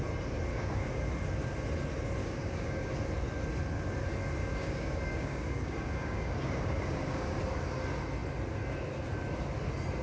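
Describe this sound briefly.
Grand Central Class 180 Adelante diesel-hydraulic multiple unit running.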